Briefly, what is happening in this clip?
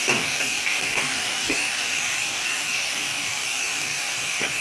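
Chopped pak choi, broccoli, carrot and onion sizzling in hot oil in a deep pot: a steady hiss that slowly fades.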